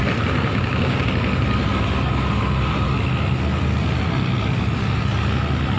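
Boat engine running steadily with a low drone.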